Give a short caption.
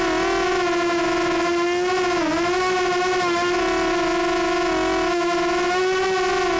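Walkera Runner 250 Advance quadcopter's brushless motors and propellers whining, heard from on board. The pitch holds steady.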